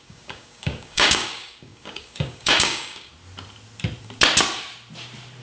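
Pneumatic brad nailer firing three nails into wood about a second and a half apart, each shot a sharp double snap with a lighter tap just before it.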